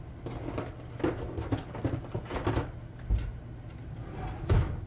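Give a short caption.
Kitchen utensils clattering as a spoon is fetched: a run of quick clicks and knocks.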